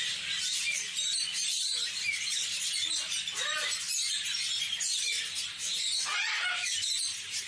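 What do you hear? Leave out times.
Many caged pet birds chirping and chattering at once, a dense, continuous twittering with an occasional louder squawk, over a steady low hum.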